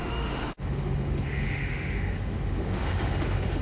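City street traffic noise: a steady hum of vehicles with a low engine drone. The sound drops out briefly about a second in.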